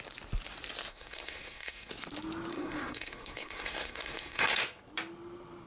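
Clear plastic packaging crinkling and rustling as a laptop stylus pen is unwrapped, with a louder, sudden rustle about four and a half seconds in.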